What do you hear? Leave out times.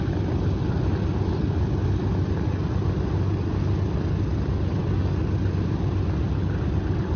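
B-17G Flying Fortress's left-wing Wright R-1820 Cyclone radial engines idling with the aircraft standing still. They make a loud, steady drone with a strong low hum that holds even throughout.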